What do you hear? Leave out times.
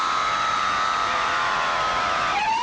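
Fire-truck sirens sounding loudly at close range, several overlapping: fast yelping warbles alternate with slow wails that rise and fall.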